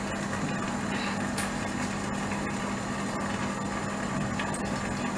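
Batter-coated paneer cubes frying in hot oil: a steady sizzling hiss with a few faint small pops, over a steady low hum.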